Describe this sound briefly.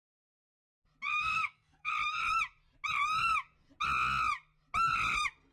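Monkey calling.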